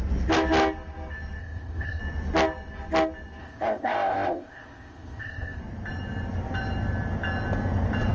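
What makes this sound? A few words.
freight train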